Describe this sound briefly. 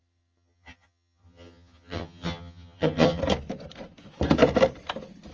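Knockout in a sheet-steel electrical box being punched and worked loose with pliers.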